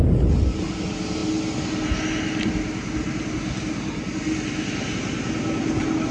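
A 2013 Honda Civic LX's 1.8-litre four-cylinder engine starts with a brief loud crank-and-catch, then settles into a steady idle hum.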